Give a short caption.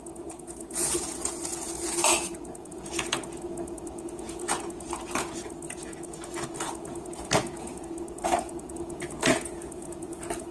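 Scattered clicks, taps and light knocks of plastic takeout containers and a metal fork being handled on a table.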